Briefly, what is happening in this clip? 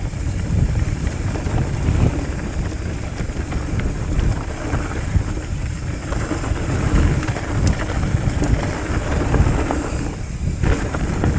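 Wind rushing over the microphone and the tyres of a hardtail mountain bike rumbling over a dirt trail on a fast downhill, a steady low rumble with a few brief lulls.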